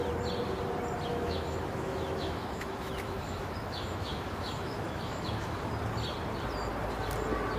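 Canary chirping in short, high, downward-sweeping calls, two or three a second, over a faint low hum.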